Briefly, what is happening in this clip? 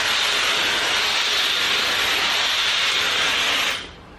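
Dyson hair dryer blowing air steadily with a high rushing hiss.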